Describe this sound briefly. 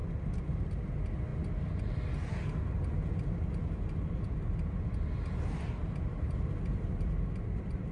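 Road noise inside a moving car's cabin: a steady low rumble of engine and tyres, with a few faint brief swishes now and then.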